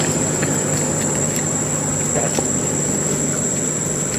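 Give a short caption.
Steady high-pitched drone of insects over a low steady hum.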